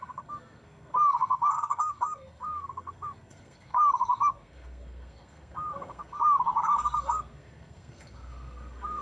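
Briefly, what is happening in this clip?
Zebra dove (local perkutut) cooing.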